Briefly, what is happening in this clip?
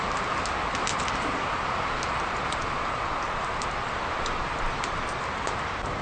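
Woodland ambience: a steady soft hiss with a few scattered small ticks and taps.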